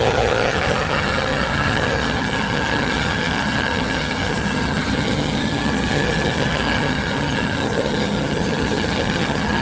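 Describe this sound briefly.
Passenger train passing close by on its track.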